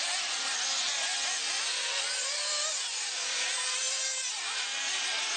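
Several 1/8-scale nitro RC buggies' small two-stroke glow engines buzzing at once, each pitch rising and falling as the cars throttle up and back off.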